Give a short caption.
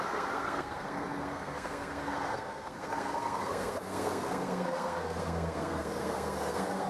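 A diesel multiple unit passing, its underfloor diesel engines giving a steady drone over the rumble of its wheels on the rails.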